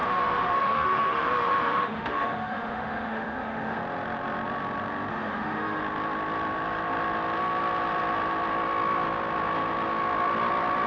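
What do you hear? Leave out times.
Small moped engine running steadily at an even pitch as the moped is ridden along the street.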